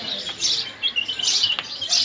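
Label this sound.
chick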